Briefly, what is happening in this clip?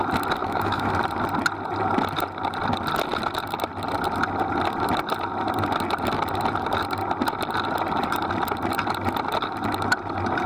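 Steady rumble and rattle of a dog-drawn training rig rolling fast over a leaf-strewn forest track, mixed with wind on the microphone.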